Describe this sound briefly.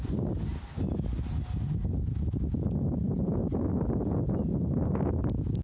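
Heavy low rumbling of wind buffeting an action camera's microphone outdoors, with irregular knocks and scuffs from the camera being handled.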